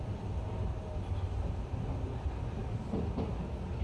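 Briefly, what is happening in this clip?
Enshu Railway 2000 series electric train running, heard from inside the cab as it pulls away from a station.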